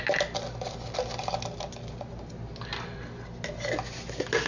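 Light clicks and clatter of small hard objects being handled and set down on a work table: a quick cluster of clicks right at the start, a few scattered ones after, and more near the end.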